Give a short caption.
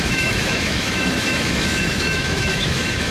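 BNSF coal train's hopper cars rolling past, a steady rumble of wheels on rail with clickety-clack, and a thin steady high tone running over it.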